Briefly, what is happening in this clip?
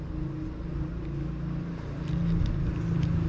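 A tabby cat eating dry kibble from a plastic bowl, with short crunching clicks here and there.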